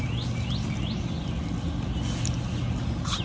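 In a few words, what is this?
outdoor ambience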